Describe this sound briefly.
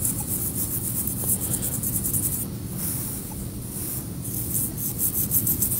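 Dirt being rubbed and brushed off a dug token coin by hand: quick, repeated soft scrubbing strokes.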